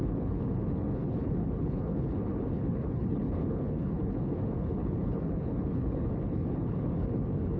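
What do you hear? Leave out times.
Steady cabin noise of a jet airliner in cruise, heard from a window seat over the wing: turbofan engine and airflow rumble with a faint steady hum.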